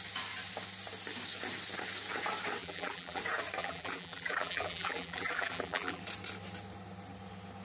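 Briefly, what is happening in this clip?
Chickpea curry in base gravy sizzling in a steel frying pan, with a metal spoon scraping and clinking against the pan as it is stirred.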